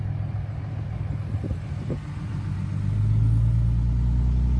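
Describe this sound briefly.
Pickup truck engine running at idle, heard from inside the cab.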